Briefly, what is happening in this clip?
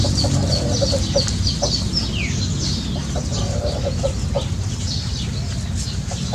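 Chickens clucking in a steady chatter of short repeated calls, with a few thin, high, falling cheeps among them.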